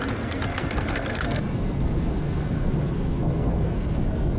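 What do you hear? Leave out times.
Air rushing over a glider's canopy at speed, with a dense crackle of snow or ice grains striking the canopy and a few steady whistling tones.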